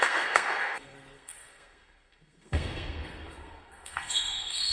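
Table tennis ball being hit back and forth: sharp clicks of the ball off bats and table, in the first second and again from a little under three seconds in, with a near-quiet pause between. A high drawn-out squeak comes near the end.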